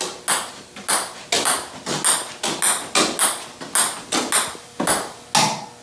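Ping pong ball bouncing repeatedly on the face of a golf club, a sharp ping about twice a second, kept going as a juggling trick.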